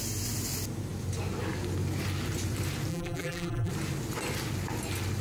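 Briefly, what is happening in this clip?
Tempering of dals, chillies and curry leaves sizzling in hot oil in a kadhai while a spoon stirs it, with scattered clicks of the spoon against the pan.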